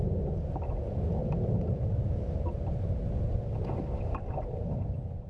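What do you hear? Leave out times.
Wind buffeting the microphone in a steady low rumble, with a faint steady hum and a few light clicks.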